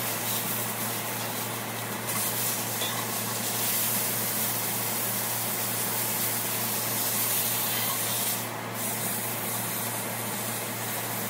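Beef brisket searing in hot avocado oil in a cast iron skillet: a steady sizzle, easing briefly about eight seconds in.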